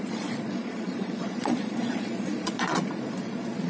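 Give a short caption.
Chef's knife cutting through a rice paper roll and knocking on a plastic cutting board.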